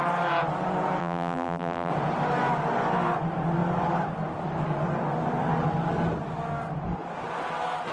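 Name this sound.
race car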